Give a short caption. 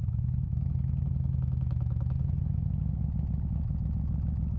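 Harley-Davidson Softail's 124 cubic inch S&S Evo V-twin engine running loud at low city speed.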